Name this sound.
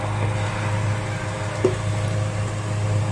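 kitchen hum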